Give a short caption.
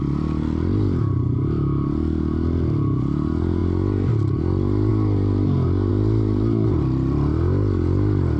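Dirt bike engine running under way.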